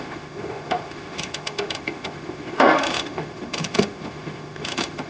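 Small metallic clicks and taps of hand tools as a bolt is threaded into a car battery's terminal, with one sharp clank a little under three seconds in and a softer knock about a second later.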